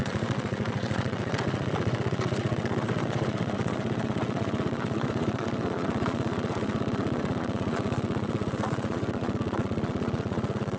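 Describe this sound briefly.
1972 Sears Suburban SS15 garden tractor engine running steadily at low revs under load, pulling a water-filled 920 lb steel lawn roller.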